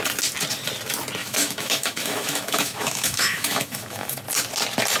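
Cardboard shipping box being torn open by hand: packing tape ripping and cardboard flaps crackling in a quick, irregular series of sharp clicks and rips, loudest near the end.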